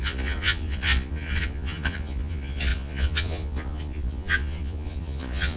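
Coax cable's metal F-connector being screwed by hand onto the threaded coax port of a MoCA 2.5 adapter: a run of small, irregular metallic clicks and scrapes as the nut turns on the threads.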